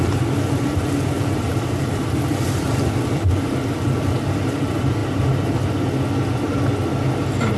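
A steady low hum, with one sharp knock about three and a half seconds in as the plastic spatula strikes the pan of rendang being stirred.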